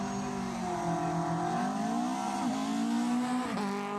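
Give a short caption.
Race car engine pulling hard up through the gears. The pitch climbs.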